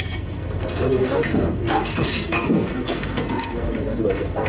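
Plates and serving utensils clinking at a buffet: scattered sharp clinks, the loudest pair near the end, over murmured voices.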